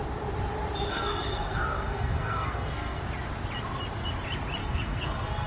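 Steady low rumble of two approaching trains, a WDP4B diesel locomotive and a WAP4 electric locomotive, each hauling passenger coaches. Birds chirp over it: a few short falling chirps in the first half, then a quick run of chirps past the middle.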